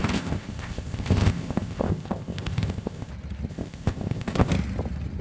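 1998 Harley-Davidson Softail Fat Boy's Evolution V-twin engine idling, a steady low pulsing beat.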